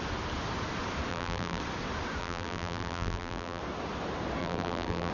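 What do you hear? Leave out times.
Steady wash of waves on the beach with wind on the microphone, an even, unbroken rush of noise.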